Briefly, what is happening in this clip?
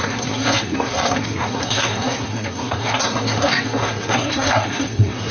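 Red grapes being crushed by hand with their skins in a plastic basin.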